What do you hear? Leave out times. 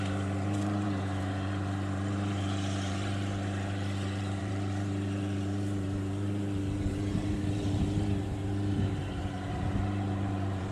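Engine of a small farm machine running steadily as it moves through a soft rice paddy.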